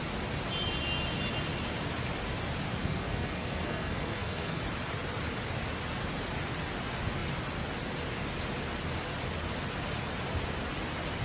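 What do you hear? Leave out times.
Rain falling steadily, an even hiss, with traffic on wet roads beneath it.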